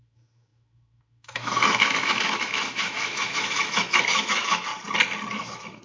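Countertop blender with a glass jar switching on about one and a half seconds in and running steadily as it purées soft dates with milk and cream, then cutting off just before the end.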